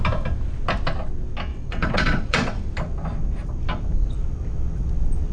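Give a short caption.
Steel coil spring and the clamp arms of a Branick 7600 wall-mount spring compressor clanking and scraping as the spring is set in place and the lower arms are swung around it: a string of irregular metal knocks and clicks.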